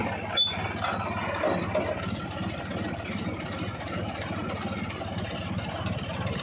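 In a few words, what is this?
tractor engine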